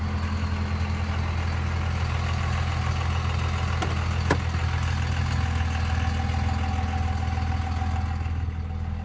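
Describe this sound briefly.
1999 Dodge Ram 2500's 5.9-litre Cummins turbo-diesel inline-six idling steadily. A few sharp clicks cut through.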